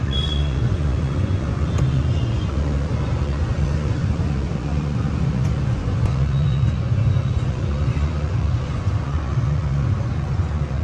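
Steady low rumble of road traffic passing close by, with a couple of sharp clicks near the end.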